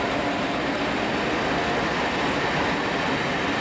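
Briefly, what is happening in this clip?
Locomotive-hauled passenger train running slowly into a station platform, its coaches' wheels and brakes giving a steady squeal over the running noise.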